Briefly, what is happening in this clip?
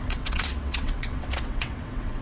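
Plastic anti-static bag being handled and peeled open, giving a scatter of light, irregular crinkling ticks.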